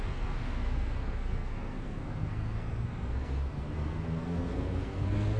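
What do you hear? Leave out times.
A vehicle's engine running as it drives along at low speed, over a steady rushing road and wind noise.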